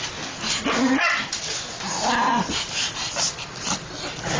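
Japanese Chin dogs play-fighting, giving short yappy barks, the loudest about one second and two and a half seconds in.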